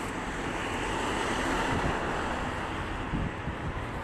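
Road traffic going by, swelling to a peak about two seconds in and then easing, with wind buffeting the microphone.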